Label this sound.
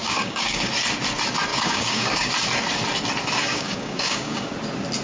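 paper slips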